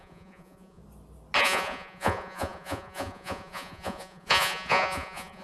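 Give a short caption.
Chef's knife mincing garlic on a cutting board.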